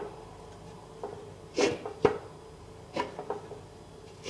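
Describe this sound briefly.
Raw beef marrow bones set down one after another into a clay pot, knocking against the pot's wall and each other in a series of short, sharp clunks.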